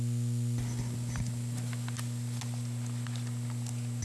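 Steady low electrical hum from the room's microphone and sound system, with a faint higher buzz that stops under a second in. Scattered faint clicks and taps follow.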